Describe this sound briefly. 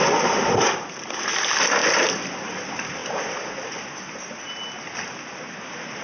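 Sea blowhole in a rocky shore spouting.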